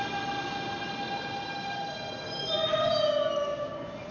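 R160B subway train with Siemens propulsion braking into the station: a steady electric whine over the rumble of steel wheels on rail. About two and a half seconds in, the whine drops and slides lower in pitch as the train slows toward a stop.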